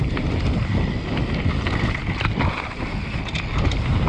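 Enduro mountain bike descending a dirt trail at speed: wind buffeting the microphone over the rumble of knobby tyres on loose ground, with short rattles and clicks from the bike as it runs over bumps.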